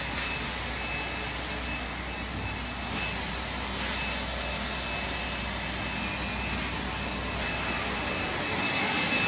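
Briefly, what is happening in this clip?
Air bubble film blowing machine running: a steady, noisy mechanical drone with a faint high whine.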